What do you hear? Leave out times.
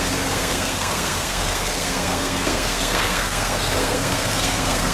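Steady water noise with faint voices in the background and a few short high chirps.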